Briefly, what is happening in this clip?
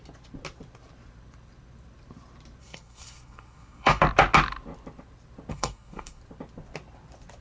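Hard plastic card holders clacking together as a stack of cards is handled and sorted.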